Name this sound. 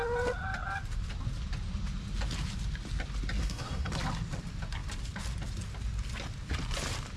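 rooster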